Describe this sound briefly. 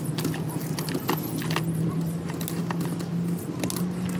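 Scattered sharp metallic clicks and clinks of hand tools and copper transformer leads being handled, a few at irregular intervals, over a faint steady low hum.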